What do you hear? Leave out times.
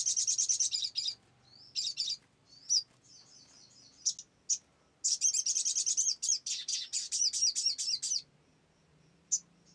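Olive-backed sunbird singing.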